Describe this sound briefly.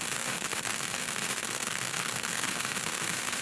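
Black Cat Summer Rain ground fountain spraying sparks with a loud, steady rushing hiss.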